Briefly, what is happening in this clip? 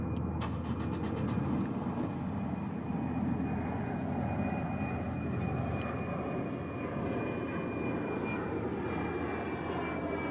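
Boeing 737 airliner's jet engines climbing out low overhead.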